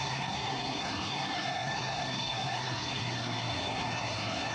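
Diesel engine of a Mitsubishi Fuso tanker truck running steadily as the truck drives slowly through deep mud.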